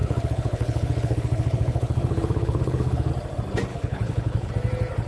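Yamaha motorcycle engine running at low revs with a steady, even exhaust pulse as the bike rolls slowly, easing off to idle a little before three and a half seconds in. A single sharp click comes as it eases off.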